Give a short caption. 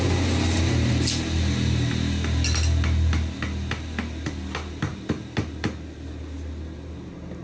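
Machete blade chopping and tapping bamboo.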